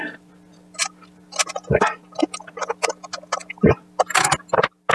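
Small metal parts clicking and tapping irregularly as a brass washer and hex nut are picked up and fitted by hand onto a clock movement's threaded shaft, about a dozen light clicks. A faint steady hum runs underneath.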